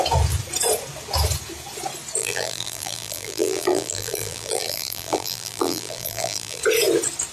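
Wooden spatula stirring macaroni in a non-stick frying pan with a little liquid: faint, irregular scrapes, clicks and wet squelching.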